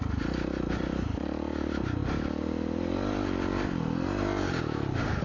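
Kawasaki KX450F single-cylinder four-stroke motocross engine under way on a dirt track, heard on board from the rider's helmet. The revs climb and fall with the throttle, dropping off sharply near the end before picking up again.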